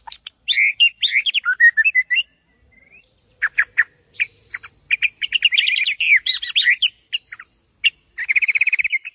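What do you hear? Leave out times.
White-rumped shama (murai batu), a male, singing in bursts of fast, varied chirps, trills and slurred whistles.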